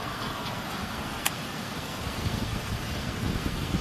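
Wind blowing across the camera microphone, a steady low rumbling hiss that turns gustier in the second half, with a faint click about one and a half seconds in.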